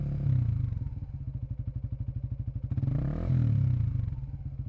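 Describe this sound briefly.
Suzuki V-Strom 250SX single-cylinder engine running through a Yoshimura GP-MAGNUM105 Cyclone stainless slip-on muffler, stationary in neutral.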